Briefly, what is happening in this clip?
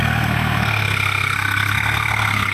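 Swaraj 744 FE tractor's three-cylinder diesel engine running steadily under load as it pulls a rotavator through mud.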